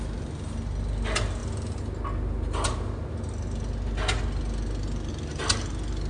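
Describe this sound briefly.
Boat engine running with a steady low drone while under way.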